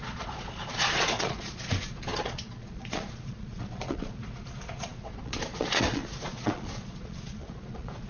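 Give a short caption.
Hands handling and unwrapping trading-card blaster boxes: irregular crinkling of plastic shrink-wrap with sharp crackles and taps of the cardboard boxes, over a low steady hum.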